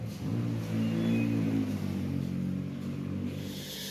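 A motor vehicle's engine running, its pitch rising and falling slightly as it revs.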